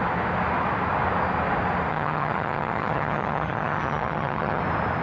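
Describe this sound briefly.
Diesel road-switcher locomotive running as it pulls a cut of freight cars slowly through the yard, with the steady rolling rumble of the cars and a faint high squeal that wavers up and down.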